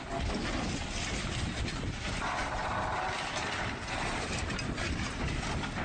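Truck-mounted crane toppling off a quay into the sea: a heavy crash about half a second in, then splashing water, over a steady rumbling noise.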